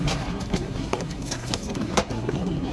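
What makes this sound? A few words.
tow truck winch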